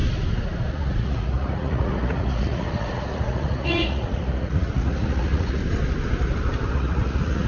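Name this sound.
traffic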